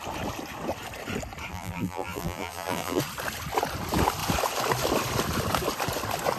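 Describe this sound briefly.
A dog wading through shallow lake water, its legs splashing irregularly with each step.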